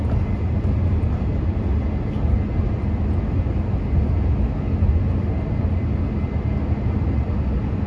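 Steady low rumble of city street ambience at night, the kind of background hum left by distant traffic.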